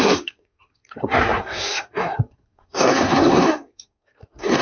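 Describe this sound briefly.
Close-up eating sounds of kalguksu noodles.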